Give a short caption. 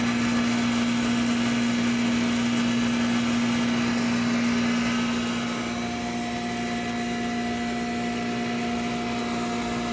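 Rice husk and bran grinding machine running steadily as husks are fed through it, with a constant hum.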